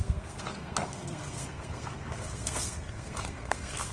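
Footsteps of a person walking over grass and bare dirt, with a few faint scuffs and ticks over a steady low rumble.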